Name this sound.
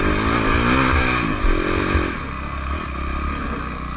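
dirt bike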